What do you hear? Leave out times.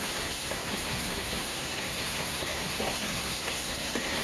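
Empty open-top coal wagons of a long freight train rolling past on the track: a steady rumble of steel wheels on the rails.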